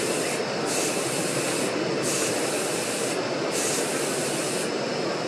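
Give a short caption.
Marchesini packaging machine running: a steady mechanical clatter of its conveyors and transfer arms.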